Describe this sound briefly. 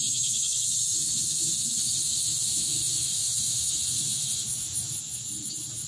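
Outdoor summer insect chorus: a high, continuous, finely pulsing buzz of many insects, its level dropping and coming back abruptly a few times.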